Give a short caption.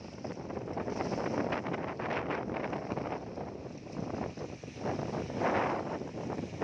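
Small sea waves washing and splashing over a shallow, seaweed-covered rocky shore in a steady, rolling wash, with wind buffeting the microphone.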